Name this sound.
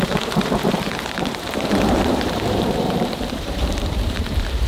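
thunder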